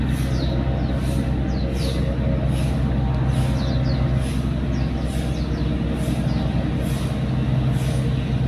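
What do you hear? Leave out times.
A steady low mechanical hum, like a running motor or engine, with a faint regular high pulsing throughout.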